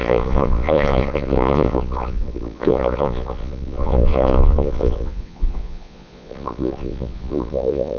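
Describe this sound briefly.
Water rushing and gurgling around an underwater camera as it sinks, coming in irregular surges over a steady low hum.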